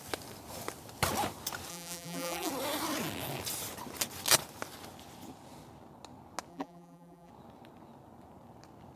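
A zipper being pulled, with rustling and sharp clicks of handling; the loudest click comes about four and a half seconds in. Then it goes quiet, with a few faint scattered ticks.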